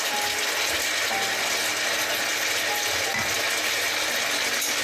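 Sauce sizzling in a wok while a slotted spatula stirs it, with one sharp knock of the spatula on the pan about three seconds in and a lighter tap near the end.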